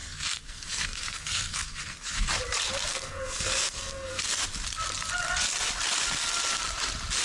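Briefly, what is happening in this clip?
Dry leaves and twigs crunching and crackling in a rapid, irregular series, as of someone moving through dry undergrowth.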